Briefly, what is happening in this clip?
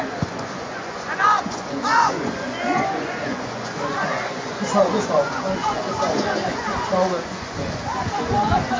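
Scattered shouts and calls from footballers and spectators, too distant to make out words.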